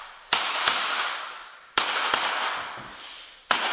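Hammer striking a tapping block against the edge of laminate flooring planks, driving them in until they lock down flush. The strikes come in pairs a moment apart, about every second and a half, and each pair leaves a long fading echo.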